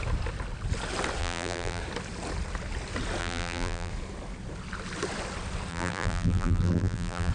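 Wind rumbling on the microphone over a steady wash of water, with a few louder low thumps near the end.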